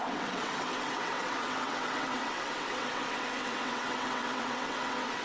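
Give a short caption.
Porsche Cayman race car's flat-six engine heard from inside the cockpit, running hard at high revs. Its pitch holds steady through a slower stretch.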